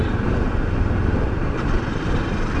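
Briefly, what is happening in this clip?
Riding noise from a Kawasaki Versys 650 cruising steadily at about 60 km/h: wind rushing over the camera's microphone on top of the parallel-twin engine running.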